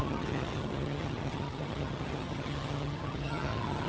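Steady low hum of a passing boat's outboard motors mixed with the wash of water off its hull and wake, with wind buffeting the microphone.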